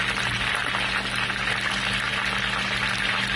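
Whole lapu-lapu (grouper) shallow-frying in hot oil in a wok over medium heat: a steady sizzle with fine crackling as the oil bubbles around the fish, which is fried through and golden. A faint steady low hum lies under it.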